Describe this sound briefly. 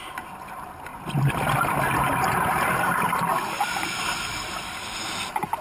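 Scuba regulator breathing heard underwater.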